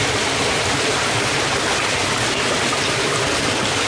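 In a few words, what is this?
stream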